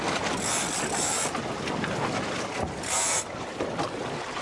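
Boat noise on deck at sea with wind on the microphone, broken by two short bursts of high hiss, about half a second in and about three seconds in.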